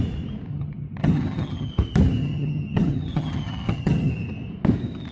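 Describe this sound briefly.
Aerial firework shells bursting in quick succession, a steady run of sharp bangs.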